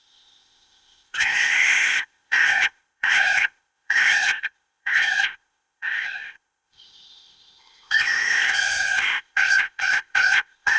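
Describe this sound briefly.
F1 junglefowl hen cackling ('kekek'), the lure call used to draw in males.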